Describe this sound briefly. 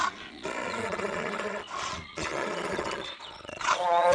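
An animal calling: a run of harsh, pitched calls.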